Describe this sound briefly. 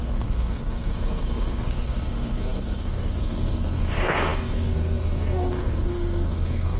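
A steady, high-pitched insect chorus of crickets or cicadas drones on unbroken.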